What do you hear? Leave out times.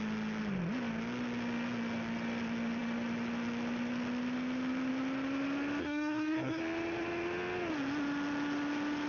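A Yamaha sport bike's engine running under way, heard from the rider's seat over wind noise.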